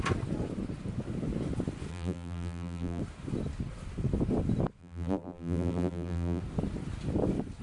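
Wind buffeting the microphone on an open boat: a rough, gusting low rumble that dips away briefly twice about four and a half seconds in.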